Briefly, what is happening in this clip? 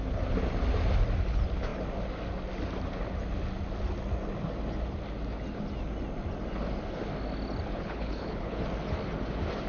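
African elephants wading and splashing in a dam: a steady wash of moving water, with wind rumbling on the microphone. A few faint high chirps sound now and then.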